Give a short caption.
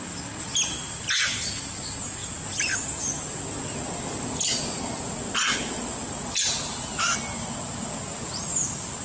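Short, sharp, high animal calls, about a dozen at irregular intervals, some sliding down in pitch.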